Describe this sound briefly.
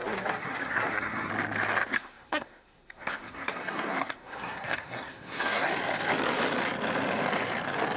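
Skateboard wheels rolling on an asphalt street in long stretches, broken by sharp clacks of the board popping and landing flip tricks.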